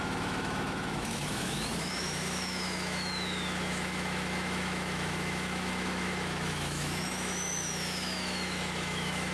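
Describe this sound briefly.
Miller Bobcat 250 welder/generator's 20 hp Kohler engine running steadily.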